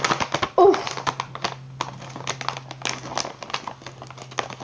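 Crinkly plastic toy bag rustling and crackling in irregular bursts as it is handled and pulled at, with a short exclaimed 'oof' about a second in.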